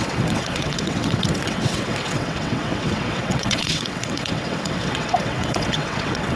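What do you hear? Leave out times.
Campfire crackling: irregular sharp pops and snaps over a steady hiss.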